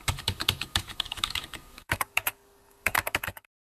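Computer keyboard typing: a fast run of key clicks for about two seconds, then two shorter bursts of keystrokes with brief pauses between, stopping about three and a half seconds in.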